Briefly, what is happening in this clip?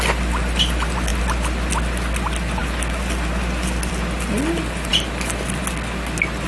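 Guinea pigs squeaking and eating a green leaf.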